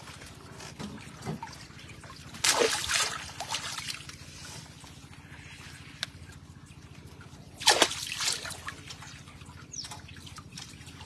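Water splashing and trickling: two short splashes, about three seconds in and again about eight seconds in, with lighter drips and trickles around them.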